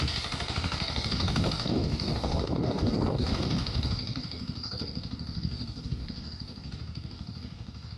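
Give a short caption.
Walk-behind hand tractor's engine running steadily under load while tilling a muddy paddy.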